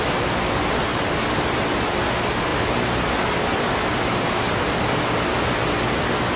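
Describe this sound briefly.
Steady static hiss from an audio signal fault.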